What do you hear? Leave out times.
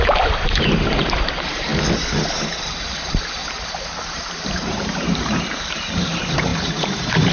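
Creek-side ambience from a fishing kayak: a steady high insect drone with scattered knocks of gear against the hull.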